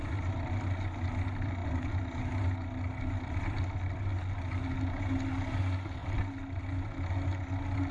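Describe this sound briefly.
Steady low rumble of a bicycle riding on city asphalt, heard through a handlebar-mounted camera: wind on the microphone and the knobby front tyre rolling.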